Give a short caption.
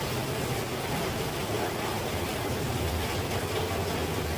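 Steady rain: an even hiss with a low rumble underneath.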